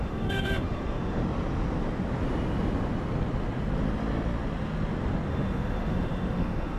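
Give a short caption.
KTM 250 Duke's single-cylinder engine running under way.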